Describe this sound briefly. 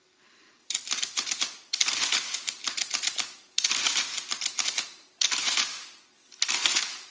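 1967 Olympia AE-8 electric adding machine with its case removed, running through its motor-driven cycles as keys are pressed. About ten short bursts of rapid mechanical clacking follow one another with brief pauses between.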